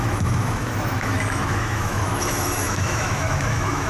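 Outdoor football-pitch ambience: a steady low rumble with faint distant voices, and a single thump about half a second in.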